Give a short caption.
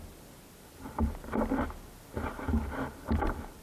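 Knocks and rustling from gear being handled against a plastic kayak hull, in several short bouts with quiet gaps between them.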